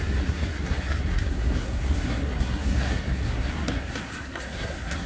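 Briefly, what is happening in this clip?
Great Lakes Central diesel locomotive's multi-chime air horn sounding its grade-crossing warning.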